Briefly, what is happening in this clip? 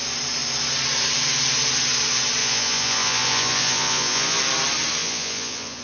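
Quadcopter's four brushless motors (KDA 20-28M on SimonK ESCs) spinning 10-inch propellers in flight, a steady buzzing drone with a held tone.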